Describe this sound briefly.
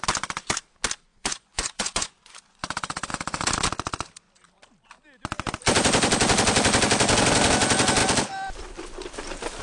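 Automatic gunfire from assault rifles and a belt-fed machine gun.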